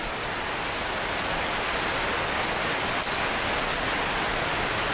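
Steady rushing of a flowing stream, an even hiss of water, with a faint click about three seconds in.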